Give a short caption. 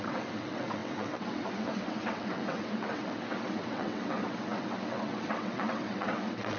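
Repeated light clacks and knocks of small wooden rolling pins on a worktable as dumpling wrappers are rolled out by hand, over a steady low hum.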